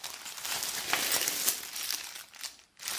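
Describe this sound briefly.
Plastic packaging bags crinkling and rustling in irregular bursts as they are handled and pulled out of a box.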